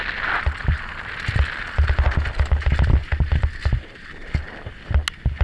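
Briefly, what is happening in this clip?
Mountain bike descending a rough dirt trail, heard through an action camera's microphone: wind rushing over the mic.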